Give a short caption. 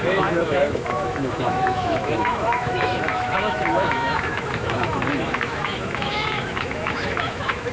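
Indistinct voices of several spectators and players calling out at once over an outdoor soccer match, none of them clear words. A steady low background noise runs underneath.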